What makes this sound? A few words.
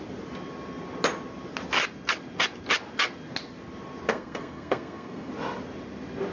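pepper mill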